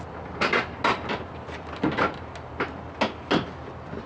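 Plastic front bumper cover of an Audi A4 B7 being pushed onto the car by hand, giving about eight sharp, irregular plastic knocks and clicks as it seats into its mounts.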